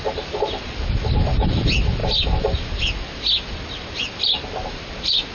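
Sparrows pecking at a piece of baguette clamped in a tent guy line. The pecks travel through the line and tent pole to the camera, so they come through unnaturally loud as quick bursts of knocking. Short high sparrow chirps sound between the pecks, and there is a low rumble about one and a half seconds in.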